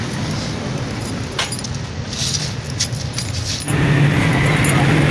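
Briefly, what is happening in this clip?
Steel wire spokes clinking and jangling against each other as they are handled and threaded into the flange holes of a motorcycle wheel hub, with scattered light metallic ticks.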